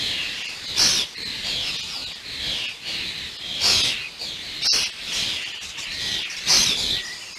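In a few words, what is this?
bird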